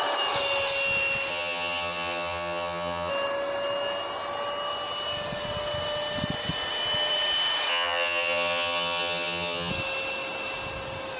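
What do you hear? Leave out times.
High whine of a Detrum 70mm electric ducted fan driving a foam flying-wing RC jet in flight. It swells several times as the jet passes close, and the pitch drops as it goes by.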